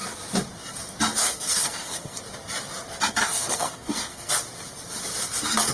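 Irregular soft rustling and rubbing as loose denim insulation is stuffed by hand into the wall cavities around a van's side window.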